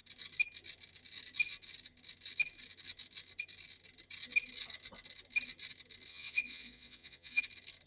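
GMC-300E Geiger counter clicking rapidly and without a break, a few thousand counts a minute, as it reads a hot radioactive test sample.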